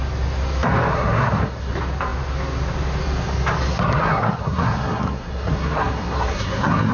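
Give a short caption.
Cat 335 Next Gen excavator's diesel engine running steadily.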